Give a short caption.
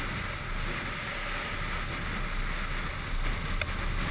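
Wind rushing over the microphone and urethane longboard wheels rolling on asphalt at downhill speed, a steady noise.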